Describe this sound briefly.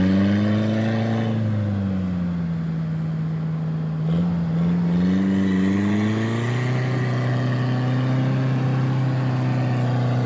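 Engine of a homemade farm truck revving hard and held high as it tries to drive out of deep mud with rear-wheel drive only.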